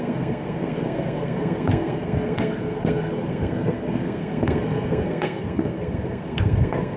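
Aari bead embroidery: sharp clicks and taps as sugar beads are pushed down the hooked aari needle onto fabric stretched taut in a frame, about five clear clicks in the middle and a few softer ones near the end, over a low steady hum.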